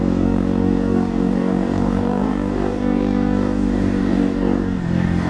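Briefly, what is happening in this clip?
Honda XR 250 Tornado's single-cylinder four-stroke engine running under steady throttle as the bike is ridden at speed on a dirt road.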